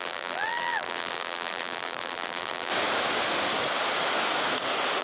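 Steady rushing roar of whitewater river rapids in the gorge below. About half a second in, a short call rises and then falls in pitch, and a single sharp click comes near the end.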